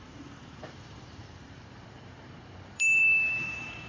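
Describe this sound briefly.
Steady hum of light street traffic.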